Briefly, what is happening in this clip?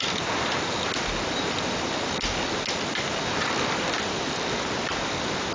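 LEGO Glock 19 model's plastic parts clicking as its trigger and slide lock are worked by hand: about a dozen short, sharp clicks at irregular intervals over a steady hiss.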